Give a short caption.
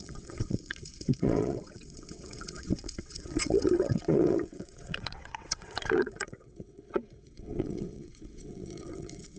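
Muffled underwater sound picked up by a diver's camera.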